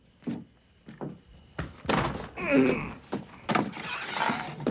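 Slow, heavy footsteps knocking on boards, then a door creaking open about two seconds in, followed by a run of thuds and clatter.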